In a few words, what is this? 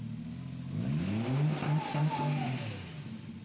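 car engine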